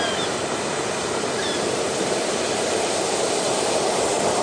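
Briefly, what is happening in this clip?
Ocean surf breaking on a beach.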